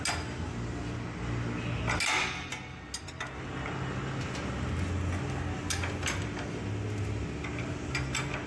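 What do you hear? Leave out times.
Scattered metallic clicks and clinks of a socket wrench on the crankshaft pulley as an air-cooled VW engine is turned over by hand to top dead centre.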